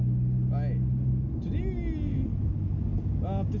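Car engine droning steadily, heard from inside the moving car with road rumble underneath; its note drops about one and a half seconds in as the engine eases off. A few short vocal sounds break in.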